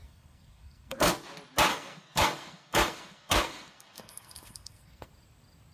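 Five semi-automatic pistol shots fired in steady succession, about two a second, each followed by a short ringing echo.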